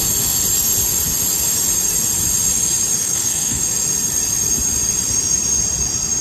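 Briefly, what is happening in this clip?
Passenger coach running on the rails, heard through its open window, with a steady high-pitched metallic squeal from the wheels over the noise of the running gear.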